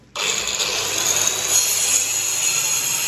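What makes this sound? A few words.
circular saw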